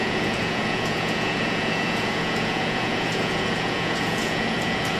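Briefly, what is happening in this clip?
Steady whir of rack-mounted server cooling fans, with a low hum and a faint constant high whine over it.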